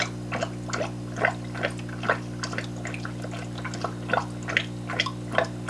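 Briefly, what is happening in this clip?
Air bubbler lift tube of an aquarium hang-on breeder box gurgling.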